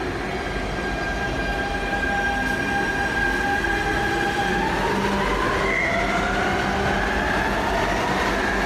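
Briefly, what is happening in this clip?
An Istanbul M9 metro train pulling out of an underground station. Its electric drive gives a whine that rises in pitch as it accelerates, and the running noise of the wheels on the rails grows loudest as the cars pass.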